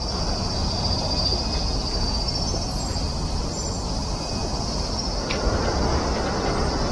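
Insects chirring steadily in a high, even band over a low outdoor rumble, the ambience fading in at the start and out at the end.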